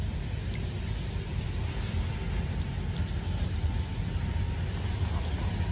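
Electric fish shocker running with its electrode poles in the water, a steady low drone and a faint thin whine above it in the middle part.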